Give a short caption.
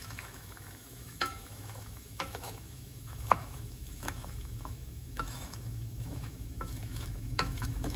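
Wooden spatula stirring peas, carrots and mushrooms in a frying pan, quietly.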